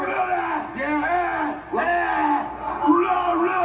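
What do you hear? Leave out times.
A man crying out in long, wordless, rising and falling wails.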